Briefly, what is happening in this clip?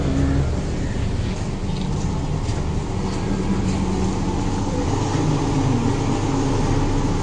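Car engine running at idle as the car creeps slowly forward, a steady low hum.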